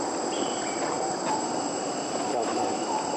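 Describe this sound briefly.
Steady, high-pitched drone of an insect chorus in the forest.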